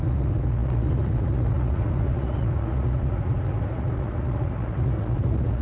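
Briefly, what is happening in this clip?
Steady wind rumble and hiss buffeting an outdoor camera's microphone, heaviest in the low end and without let-up.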